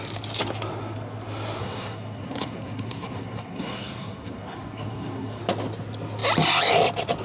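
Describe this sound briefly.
Closed-cell foam pipe insulation being handled and fitted around a copper refrigerant line: scattered scrapes, rubs and light knocks.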